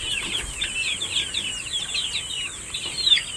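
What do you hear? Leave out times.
A brood of days-old chicks peeping rapidly and continuously.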